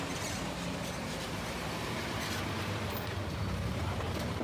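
Car engine and road noise: a steady low hum, with a couple of light clicks near the end.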